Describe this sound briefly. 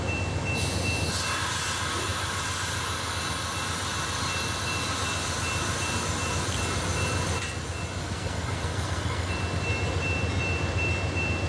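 Amtrak passenger train passing at speed.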